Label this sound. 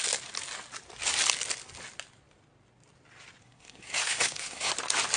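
footsteps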